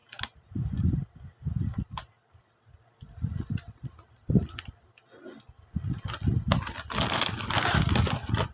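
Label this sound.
snack bag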